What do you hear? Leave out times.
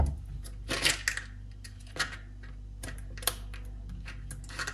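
A plastic sauce pouch crinkling and being torn open by hand, with sharp crackles and clicks.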